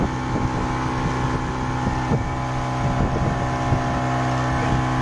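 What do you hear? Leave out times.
A 40 hp outboard motor running steadily, driving the boat along at an even pitch.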